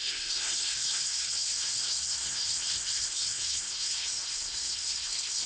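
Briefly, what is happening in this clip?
Abrasive work on a small brass tube. First a steady rubbing hiss of sanding on abrasive paper.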